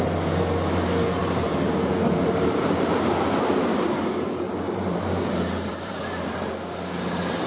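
Grand Central Class 180 diesel multiple unit moving past close by, its underfloor diesel engines running with a steady low drone, and a high whine above it.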